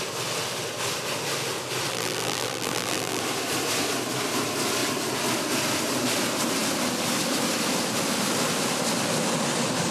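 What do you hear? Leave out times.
Narrow-gauge geared steam locomotive and its train approaching, growing steadily louder.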